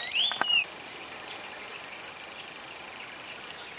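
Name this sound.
air rifle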